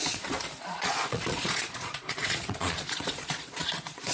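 Cardboard and paper packaging being handled and pulled open: irregular rustling and crinkling with quick clicks and scrapes as a book is unwrapped.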